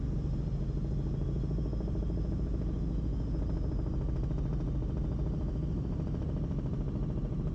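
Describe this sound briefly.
Helicopter in flight: steady, loud engine and rotor noise.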